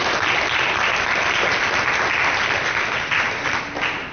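Congregation applauding: a dense patter of many hands clapping, dying away near the end.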